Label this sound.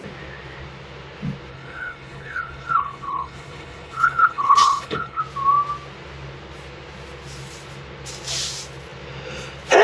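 whistling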